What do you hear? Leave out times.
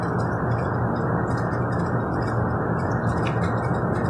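Steady low hum and hiss of background noise, with faint irregular ticking throughout.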